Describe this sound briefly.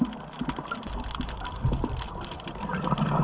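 Underwater noise picked up through a camera's waterproof housing.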